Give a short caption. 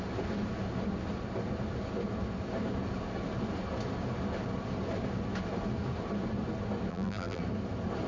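Meitetsu Panorama Car electric train running at speed, heard from inside the front cabin: a steady rumble of wheels on rail with clickety-clack over the rail joints.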